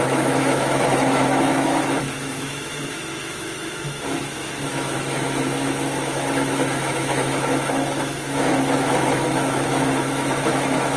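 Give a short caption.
Cheap 775 DC motor spindle running a 10 mm end mill, cutting a slot across the fins of a small engine cylinder.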